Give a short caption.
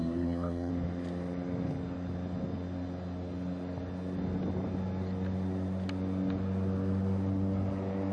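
X-Air ultralight floatplane's engine and propeller running steadily as it step-taxis across the water on one float, the drone growing steadily louder as it comes nearer, over a low hiss of wind.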